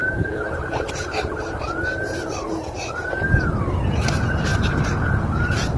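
A faint siren wailing, its tone rising, holding and falling again about every second and a half, with a few light clicks and knocks over it.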